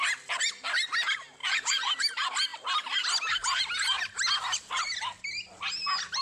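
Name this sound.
dog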